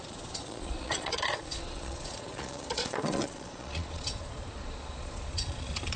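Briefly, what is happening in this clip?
Knife and hands working a flathead catfish carcass during gutting: scattered light clicks and clinks.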